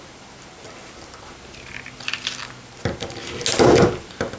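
IDC punch-down insertion tool pressing a telephone wire into a terminal slot of a junction box: faint handling rustle, then one sharp click-and-crunch about three and a half seconds in as the tool seats the wire.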